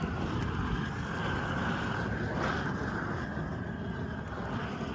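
Weed Dragon propane weed torch burning steadily, a continuous rushing flame noise that does not change as the wand is passed over weeds among rocks.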